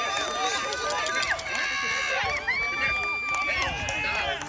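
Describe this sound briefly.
Spectators and players shouting and cheering over one another during a youth flag football play.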